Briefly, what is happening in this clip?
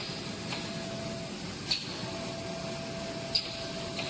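Non-stop label rewinding machine running: a steady whir and hiss with a faint high whine.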